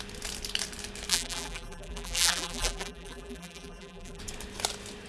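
Foil trading-card pack wrapper being crinkled and crumpled by hand: an irregular run of crackles, loudest about halfway through.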